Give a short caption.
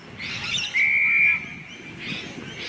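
Umpire's whistle.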